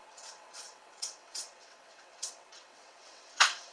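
Light clicks and rubbing as a Zebco spincast reel is handled and wiped down with a rag, with one sharper, louder click about three and a half seconds in.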